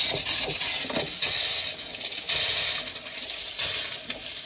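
Kitchen faucet spitting and sputtering as trapped air purges from the hot water line, an uneven stream splashing into a stainless steel sink.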